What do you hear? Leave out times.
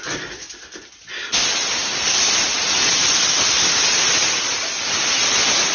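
Aluminium foil rustling and crinkling.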